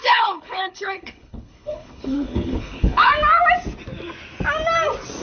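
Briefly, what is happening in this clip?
Children's voices shouting and calling out in play.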